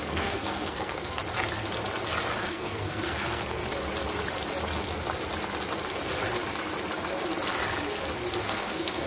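Lauki and chana dal curry bubbling in a wok on low heat while a spatula stirs through it: a steady wet hiss with small scattered pops and scrapes.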